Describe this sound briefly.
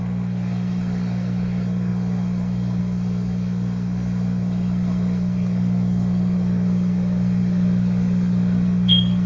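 Steady electric hum of running aquarium equipment, low and even.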